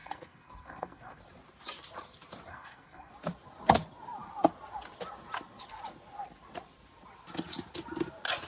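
Hens clucking in the background, with light taps and a couple of sharper knocks, about three and a half and four and a half seconds in, from toppings and wooden boards being handled on the table.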